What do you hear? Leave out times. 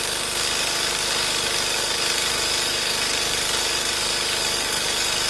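1994 Lister Petter AD1 single-cylinder air-cooled diesel engine running steadily at its governed 3000 rpm, driving a 5 kVA Markon generator.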